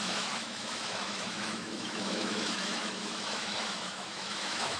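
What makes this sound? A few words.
ambient noise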